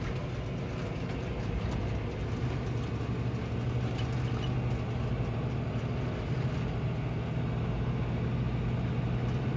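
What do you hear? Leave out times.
Cabin sound of a Volvo B9R coach cruising at speed.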